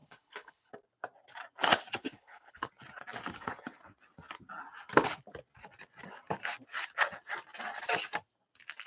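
Cardboard Playoff football-card box being torn open and its packs pulled out: a run of tearing, scraping and crinkling handling noise, with sharper snaps about two seconds and five seconds in.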